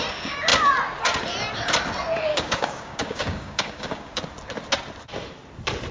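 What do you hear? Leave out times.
Rubber space hoppers bouncing on pavement, a run of short irregular thuds.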